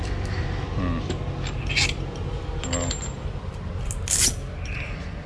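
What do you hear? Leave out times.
Small metal parts clinking and tapping at irregular moments as a new Bilstein shock absorber's mounting hardware (washers and nut) is handled, over a steady low background rumble.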